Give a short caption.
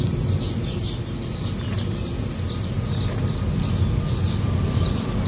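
Small birds chirping continuously: rapid, high-pitched, short chirps overlapping in a busy chorus, over a low steady hum.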